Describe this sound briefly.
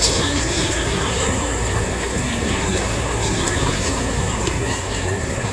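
Outdoor ambience.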